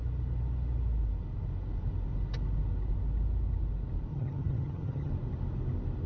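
Steady low rumble of a car's engine and tyres heard from inside the cabin while driving, with one short sharp click a little under two and a half seconds in.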